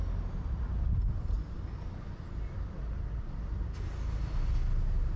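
Urban street ambience: an uneven low rumble of road traffic, swelling briefly about half a second in.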